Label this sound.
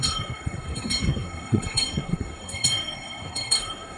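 level crossing bell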